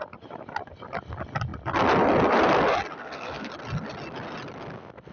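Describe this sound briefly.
Road and wind noise from a moving vehicle.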